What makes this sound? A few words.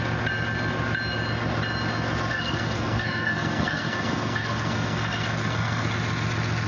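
freight train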